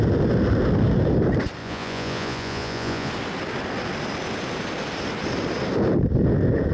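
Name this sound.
wind noise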